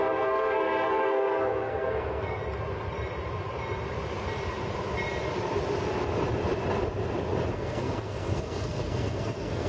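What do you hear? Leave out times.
Norfolk Southern freight train.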